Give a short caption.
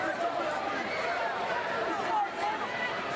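Many voices of spectators and coaches shouting and talking over one another throughout, with no single clear speaker.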